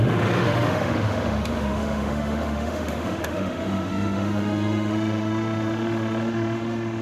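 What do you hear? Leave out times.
Ferrari Testarossa's 4.9-litre flat-12 engine and exhaust as the car pulls away at low speed.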